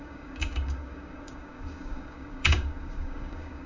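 Computer keyboard and mouse clicks: a few light clicks in the first second and a louder click nearly three seconds in, over a faint steady hum.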